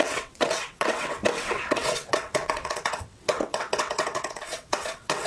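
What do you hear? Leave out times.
Long fingernails tapping and scratching on a cardboard cosmetics box, a dense run of quick light clicks with short pauses between bursts.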